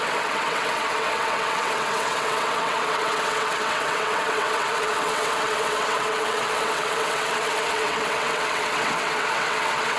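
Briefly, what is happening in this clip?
Brødrene AA 42m catamaran ferry's MTU diesel engines and Kamewa waterjets running under load as it manoeuvres off the berth, a steady hum over rushing water.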